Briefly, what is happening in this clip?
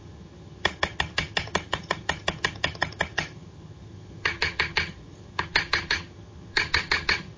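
Custom SAM S65v2 mechanical keyboard with lubed Gateron Oilking linear switches on a polycarbonate plate.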